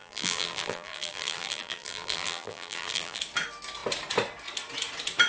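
Irregular metallic clicks and clinks from a homemade leg-extension bench being worked through reps, with a couple of short ringing clinks about three and a half seconds in and a louder one near the end.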